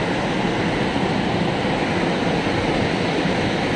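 Fast, shallow river rushing over rocks: a steady, even rush of water.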